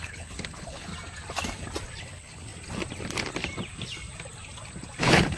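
Wet fish being handled in a boat's fish hold: faint scattered knocks and rustles as they are lifted out. One louder, brief handling noise comes about five seconds in.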